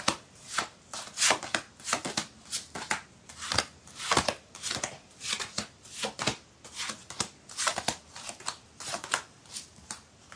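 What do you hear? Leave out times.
Tarot cards being dealt one after another from the deck onto a cloth-covered table.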